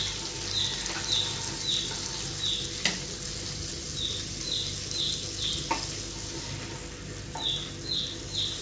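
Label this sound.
sizzling butter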